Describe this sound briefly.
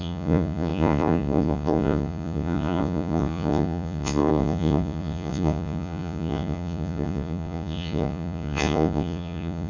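Scattered sharp clicks and knocks, as of hard objects being handled and set down, about half a dozen loud ones, over a steady low hum.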